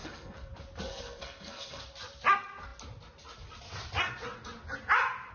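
A protection-trained dog barking while it searches the house: three short, loud barks, the first about two and a half seconds in and two more about a second apart near the end, over scuffling on the floor.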